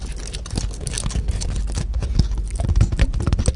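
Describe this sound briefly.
Fingertips and fingernails rubbing and flicking the scales of a dry pine cone, close-miked: a dense, continuous crackling of small scratchy clicks.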